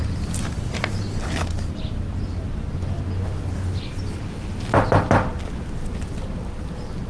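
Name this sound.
knocking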